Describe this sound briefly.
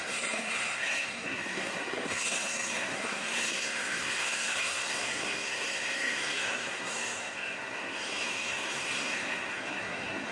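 Double-stack intermodal freight train rolling past, its steel wheels squealing on the rails with high, shifting tones over steady rumbling noise.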